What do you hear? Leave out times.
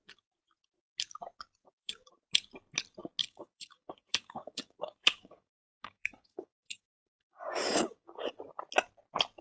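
Close-miked chewing of a mouthful of rice and pork, with many quick wet mouth clicks and lip smacks. There are a few longer, louder bursts.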